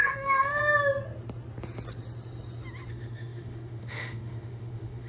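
A domestic cat meowing once, a drawn-out wavering call of about a second and a half, over a steady low hum. A few faint clicks and a short rustle follow.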